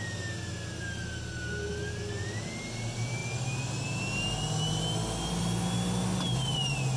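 Separately excited DC traction motor of a 1982 Unique Mobility Electrek, running on its repaired original controller and revving as the throttle is worked by hand. Its whine sinks for about two seconds, climbs steadily to a peak about six seconds in, then falls again, over a low hum.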